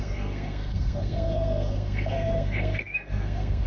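Birds calling: a few short, low-pitched calls in the middle and faint higher chirps, over a steady low hum.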